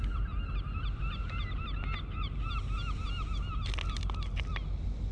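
A flock of birds calling: many short, rapid, overlapping calls that die away about four and a half seconds in. A few sharp clicks, the loudest near the end.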